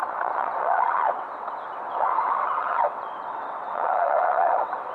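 Spinning reel being cranked in short bursts of about a second, four times, with a whirring gear sound, as a hooked pike is reeled in.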